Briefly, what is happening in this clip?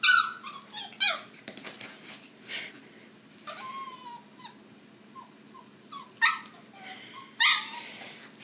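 A puppy whining and giving short yips.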